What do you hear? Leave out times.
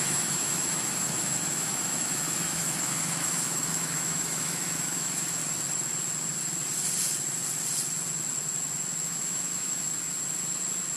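Steady outdoor background noise under a constant high-pitched whine.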